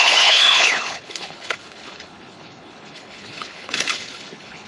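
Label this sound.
chainsaw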